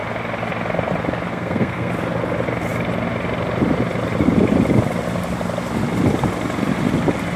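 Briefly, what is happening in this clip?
Firefighting helicopters flying over a lake: a steady rotor and turbine sound.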